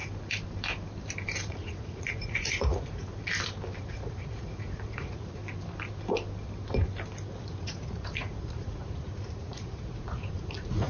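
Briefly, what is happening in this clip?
Two cats crunching dry kibble from ceramic bowls: a steady scatter of small crisp crunches, with a few louder sharp knocks now and then.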